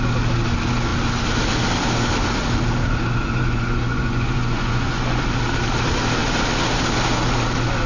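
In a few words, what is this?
waves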